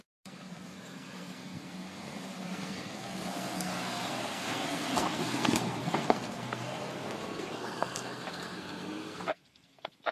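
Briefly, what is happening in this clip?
Suzuki Grand Vitara's engine working under load as it climbs a steep dirt track, growing louder as it comes close, with scattered sharp clicks and knocks.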